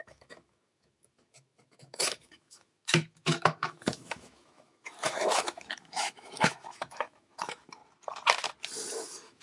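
A utility knife slitting the tape on a small cardboard box, then the cardboard flaps being opened and a plastic bag of contents crinkling as it is lifted out: a string of irregular scrapes, clicks and rustles, sparse at first and busier from about one and a half seconds in.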